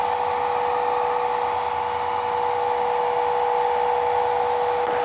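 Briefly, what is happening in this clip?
Old-fashioned handheld hair dryer switched on.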